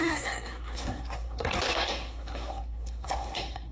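Husky eating ice cubes from a bowl: crunching and clinking in irregular bursts, loudest about two seconds in, with a few clicks near the end.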